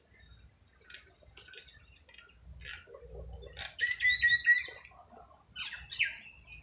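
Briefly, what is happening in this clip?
Small birds chirping in the background: a few short chirps.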